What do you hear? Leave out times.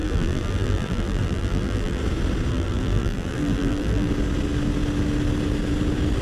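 Honda CBR250R's single-cylinder 250 cc engine accelerating hard from a first-gear launch.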